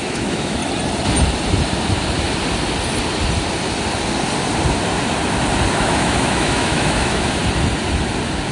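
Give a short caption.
Wind buffeting the microphone over the steady wash of surf on a beach.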